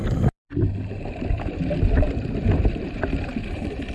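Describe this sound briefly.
Underwater ambient sound from dive footage: a muffled, steady watery rumble with faint gurgling and a few light clicks.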